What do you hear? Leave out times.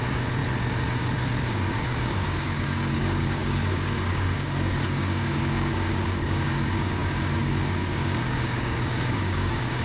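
Van-mounted pressure washer's engine running steadily under load, with the hiss of a lance jet spraying water onto block paving.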